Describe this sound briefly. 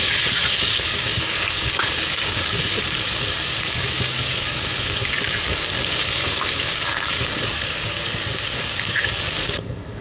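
Bacon sizzling and frying in a hot grill pan on a wood stove, a steady hiss broken by a few sharp clicks as the pan and bacon are handled.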